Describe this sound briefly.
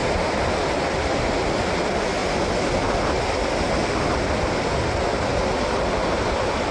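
Surf washing onto a sandy beach: a steady hiss of breaking waves, with wind rumbling on the microphone.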